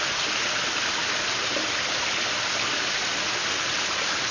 Salto de agua del torrente de la Tuta.